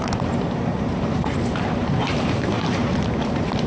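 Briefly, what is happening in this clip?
Horse hoofbeats on an arena's dirt footing.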